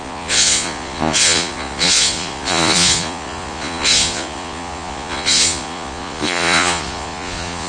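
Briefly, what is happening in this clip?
Hand tools on the metal hardware of a garage door torsion spring assembly: scattered metal clicks, clinks and knocks as a wrench and socket work the bracket bolts, over a steady low hum.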